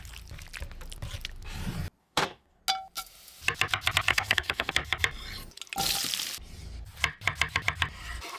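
A quick sequence of close-miked cooking sounds: spiced raw chicken being mixed in a wooden bowl, then a fast run of crackles as cumin seeds and cardamom fry in hot oil in a pan, then a knife slicing a tomato on a wooden board, ending in a low thump.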